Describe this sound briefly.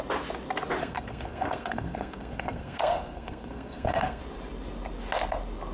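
Light metal clicks and knocks from a phoroptor's lens bank being slid back and forth on its newly fitted bracket and brass slider, run through its full range of motion.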